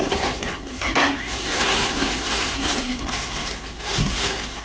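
A thin white plastic bag rustling and crinkling as it is handled, with a few sharper crackles, the loudest about one and a half seconds in.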